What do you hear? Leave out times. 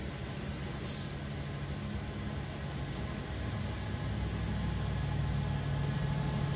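Colas Rail Freight Class 70 diesel locomotive approaching through a station with its engine running, growing steadily louder as it draws near.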